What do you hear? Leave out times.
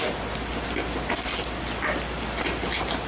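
A person eating spicy instant cup noodles with chopsticks, close to the microphone.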